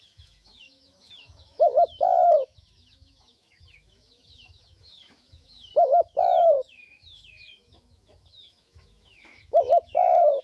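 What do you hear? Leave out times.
Spotted dove cooing.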